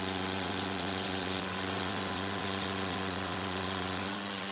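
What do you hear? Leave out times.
Detroit Diesel 4-71 two-stroke diesel engine of a Dynahoe 200-4 backhoe-loader running steadily while the backhoe digs, its drone dipping briefly a few times.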